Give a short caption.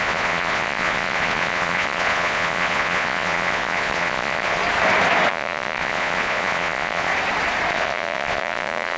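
A packed football stadium crowd applauding in one long, very warm, steady ovation.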